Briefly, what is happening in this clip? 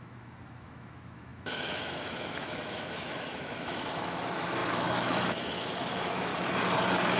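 Electric-converted Baja Dirt Bug mini bike being ridden: a low steady hum.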